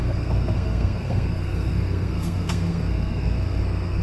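Steady low background hum with an even hiss, and two faint light clicks about halfway through.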